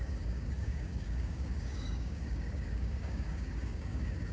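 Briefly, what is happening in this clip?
Double-stack intermodal freight train's well cars rolling past close by: a steady, heavy rumble of steel wheels on rail.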